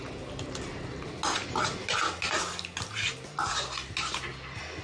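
Wire whisk clinking and scraping against a steel bowl while mixing wheat-flour dosa batter, in a run of irregular sharp strokes starting about one and a half seconds in.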